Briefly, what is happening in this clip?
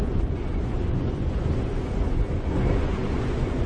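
Strong wind rushing and buffeting across the microphone on a sailboat's deck, over rough, choppy water.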